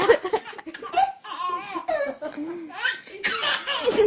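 A baby laughing hard in a string of short laughs.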